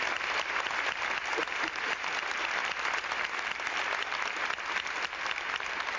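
A large audience applauding steadily, many hands clapping at once into a dense crackle.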